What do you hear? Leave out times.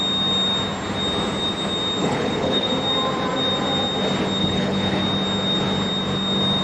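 An induction melting furnace and horizontal continuous casting machine running: a steady industrial drone with a constant high whine.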